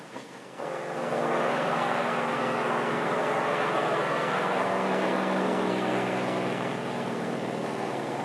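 Propeller aircraft piston engines running, a steady drone with several pitched lines that comes in abruptly about half a second in.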